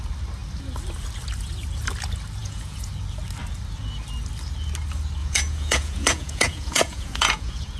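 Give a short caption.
Green vegetable stalks snapped by hand.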